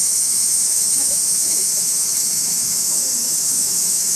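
Steady, high-pitched drone of a summer cicada chorus, holding at an even level without a break.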